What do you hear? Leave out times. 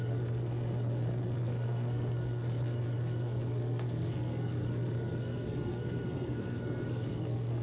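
Aircraft engines heard inside the cabin of a climbing airliner: a loud, steady drone with a strong low hum and a few faint whining tones.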